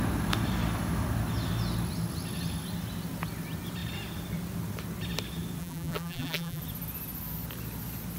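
Low rumble of a vehicle on the highway fading away as it recedes, with faint bird chirps and a few light clicks.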